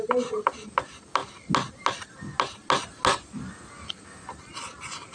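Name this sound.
chalk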